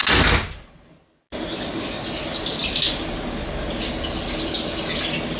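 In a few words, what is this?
water tap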